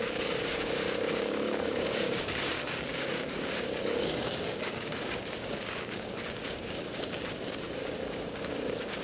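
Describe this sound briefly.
Off-road motorcycle engine running while riding a muddy track.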